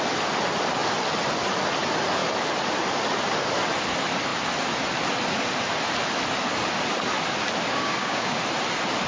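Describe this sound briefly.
Shallow rocky stream running over a small cascade.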